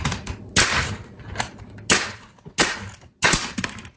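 Pneumatic nail gun firing nails through shoe molding, a series of about five sharp shots less than a second apart.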